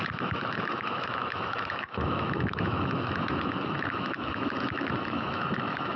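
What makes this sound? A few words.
electric motorbike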